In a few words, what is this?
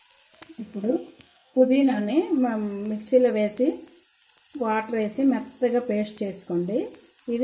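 frying pan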